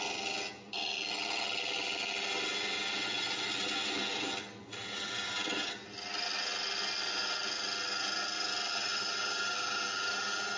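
A gouge cutting cedar of Lebanon spinning on a wood lathe, shavings coming off, with the lathe's steady hum underneath. The cut breaks off briefly three times.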